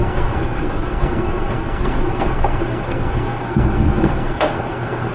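Light clicks and handling noises as hands work small screws and nuts into a plastic RC car body and wing, over a steady low hum. Near the end comes a louder clatter as the plastic body is lifted and turned around on the bench mat.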